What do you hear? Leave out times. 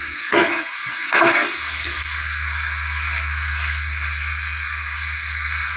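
Dough sticks frying in shallow hot oil in a frying pan, a steady sizzle. A few sharp clicks come from a metal perforated spoon knocking against the pan as the sticks are turned.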